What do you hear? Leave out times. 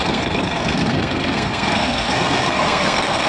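HUDDIG tool carrier's diesel engine running under load as it pulls a cable plough through the verge, a steady noisy rumble.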